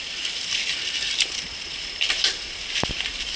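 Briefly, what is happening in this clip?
Mountain bike clattering along a dirt trail, with half a dozen sharp knocks as it hits bumps and roots. Under it runs a steady, high-pitched insect drone.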